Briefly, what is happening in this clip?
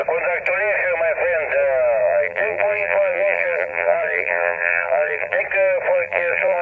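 A distant amateur station's voice received on single sideband through a Yaesu FT-817 transceiver's speaker on the 20 m band: continuous talk with the thin, narrow sound of SSB radio audio.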